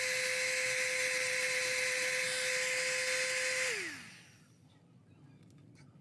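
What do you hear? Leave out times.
Heat gun running, a steady fan-motor whine over a rush of hot air, shrinking heat-shrink tubing over soldered LED wires.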